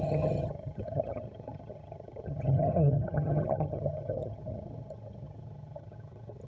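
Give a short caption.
Underwater sound through a submerged camera while hands fan sand and silt off a river bottom.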